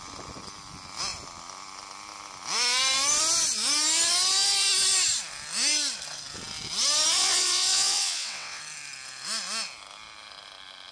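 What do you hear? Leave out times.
Radio-controlled touring car's motor revving hard in repeated bursts, its pitch climbing and falling as the car accelerates and slows, with a lower steady running sound between the bursts.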